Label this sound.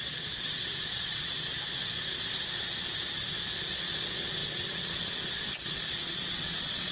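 insects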